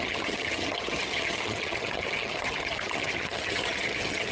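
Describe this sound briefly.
Pieces of fish frying in hot oil in a wide pan.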